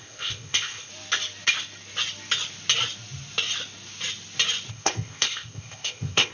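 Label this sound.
wok stir-frying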